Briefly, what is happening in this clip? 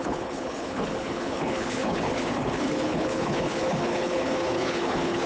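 Shinano Railway Class 169 electric multiple unit passing close by, its wheels clacking over rail joints under a steady, multi-toned hum.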